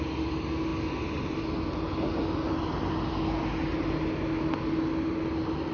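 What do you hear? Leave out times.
Road traffic on the adjacent multi-lane road.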